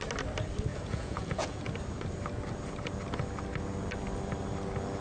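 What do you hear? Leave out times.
Handling noise from a handheld camcorder.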